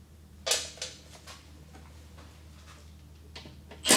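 A few scattered sharp clicks and light knocks of hands and tools on a lawn mower engine's metal blower housing: one about a second in, a couple just after, and more near the end.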